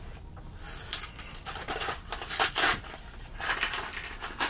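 A cardboard LEGO minifigure box being torn open and the foil packet inside crinkling and ripping apart, in a run of short tearing rustles.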